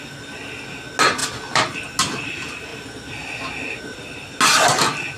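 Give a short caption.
A spoon clanking and scraping against the side of a large aluminium pot as chopped eggplant is stirred.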